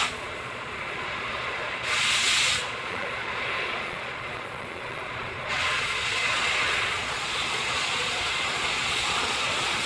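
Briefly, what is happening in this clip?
Cutting torch hissing steadily as it cuts steel plate.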